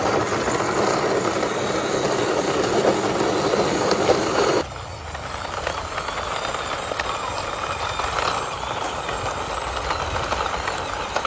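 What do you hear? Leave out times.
Plastic toy cars pushed by hand along rough concrete, their wheels rolling with a steady noisy rumble and rattle. The sound changes abruptly several times as one toy gives way to the next.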